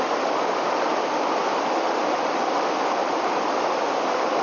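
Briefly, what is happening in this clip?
River water pouring over a weir's concrete crest, a steady, unbroken rushing noise that holds the same level throughout.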